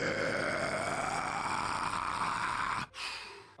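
A man's deep, rough metal-style vocal growl, started suddenly and held for about three seconds before it cuts off.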